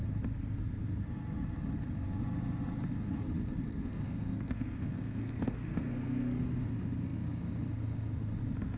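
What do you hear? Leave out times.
Off-road vehicle driving, its engine a steady low drone under road rumble.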